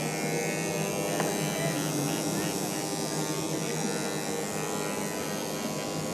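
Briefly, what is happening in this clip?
Handheld mains-powered vibrating engraver buzzing steadily as its tip etches into an acrylic sheet; the tip is driven straight from the 50 Hz mains, so moving it too fast makes the line skip.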